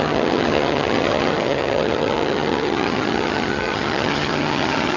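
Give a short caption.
Busy roadside noise: cars running and passing close by, with a jumble of voices in the background.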